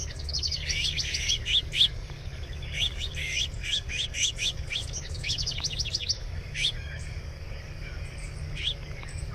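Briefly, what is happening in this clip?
Small songbirds singing in rapid chirping trills, coming in bursts again and again.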